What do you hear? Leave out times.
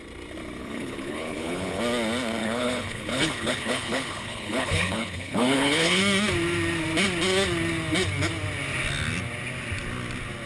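KTM SX 105 two-stroke motocross bike engine revving up and down through the gears under hard riding, its pitch rising and falling again and again. Wind buffets the helmet microphone in frequent gusts.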